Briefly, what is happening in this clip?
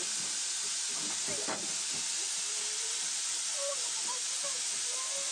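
Steady hiss of steam from Darjeeling Himalayan Railway steam locomotive No. 19.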